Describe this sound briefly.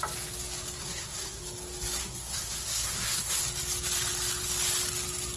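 Gloved hands turning raw, oiled chicken drumsticks in a glass baking dish, with a few light clicks, over a steady hiss and a low, even hum.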